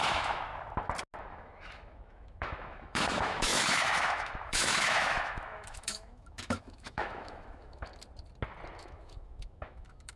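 Shotgun shots fired at clay targets: several sharp reports, the loudest two about a second apart around three and a half to four and a half seconds in, each followed by a fading echo, with fainter shots and clicks after.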